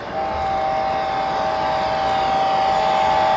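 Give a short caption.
HO-scale EMD SD60E and SD70ACe locomotives with ESU LokSound Select sound decoders passing at the head of a tank-car train.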